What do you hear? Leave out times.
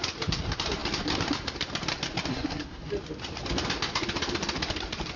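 Pigeons cooing a few times over a dense, continuous run of sharp clicks and rustling.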